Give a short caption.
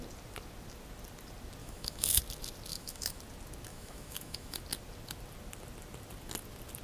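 A kitten chewing and biting into a whole capelin, with sharp, crisp crunches of the small fish.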